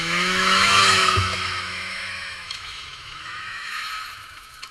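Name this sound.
snowmobile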